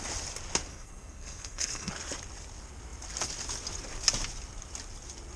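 Rustling and crackling of a camouflage pop-up hunting blind's fabric and of dry leaf litter while the blind is being taken down, with a few sharper clicks, the loudest about three and a half seconds in.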